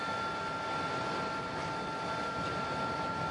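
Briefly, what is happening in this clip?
Wet vacuum running with a steady high whine, its floor wand sucking up dirty wash water.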